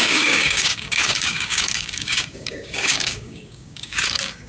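Plastic toy car handled and turned over in the hands: a rustling scrape for about the first second, then scattered light clicks and rattles of the plastic body and wheels.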